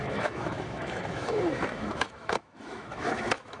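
Skateboard wheels rolling on concrete, with several sharp clacks of a board striking the ground, the loudest near the end.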